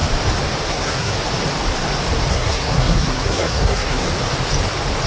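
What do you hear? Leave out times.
A river stream running steadily, with a few light clicks of a knife cutting vegetables over the pot.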